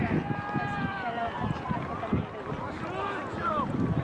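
Several voices shouting and calling out at once during a soccer match, overlapping so that no clear words come through.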